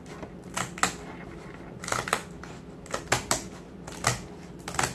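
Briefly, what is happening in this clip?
Scissors cutting through a tough slatted mat.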